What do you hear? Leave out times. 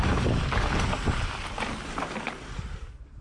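Mountain bike descending a rough trail, heard from the rider's GoPro: wind rushing over the microphone and a dense clatter of tyres, chain and frame over roots and rocks.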